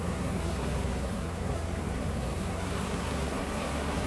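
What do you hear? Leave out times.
Paramotor engine and propeller throttled back, with mostly rushing air heard for much of the time.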